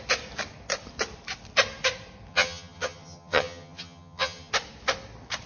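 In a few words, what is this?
clicking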